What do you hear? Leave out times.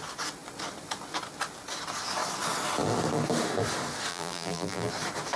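Paper rustling and brushing as the stiff pages of a photo album are turned and handled.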